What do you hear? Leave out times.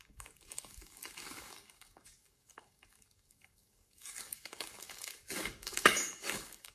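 Hands squeezing and stretching a large mass of glossy slime mixed with clay and small beads: irregular sticky crackling and popping.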